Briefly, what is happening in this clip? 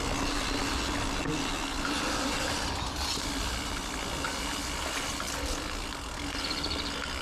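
Mountain bike being ridden along a woodland trail: a steady low rumble and rattle from the tyres and the bike.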